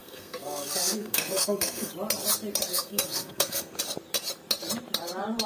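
Metal spatula scraping and clinking against a metal kadai and a steel plate as cooked curry is scraped out onto the plate: a rapid, uneven run of scrapes and knocks that starts just under half a second in.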